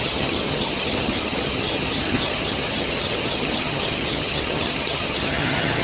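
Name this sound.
insect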